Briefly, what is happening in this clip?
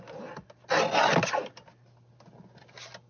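Cardstock being handled and cut on a sliding-blade paper trimmer: scattered paper rustling and scraping.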